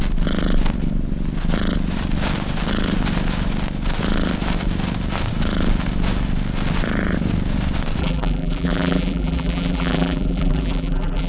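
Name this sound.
cat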